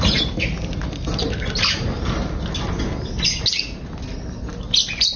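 Caged lovebirds giving short, shrill chirps and squawks, scattered singly and in a quick cluster near the end.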